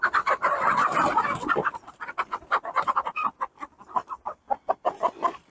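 A flock of chickens clucking and squawking in alarm, scattering from puppies running at them: a busy flurry of calls in the first two seconds, then scattered short clucks.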